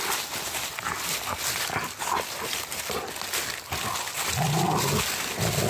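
Two Rottweilers playing over a stick in dry leaf litter: leaves rustle and twigs crack as they chew and tug. A short, low dog growl about four and a half seconds in is the loudest sound, with another brief one near the end.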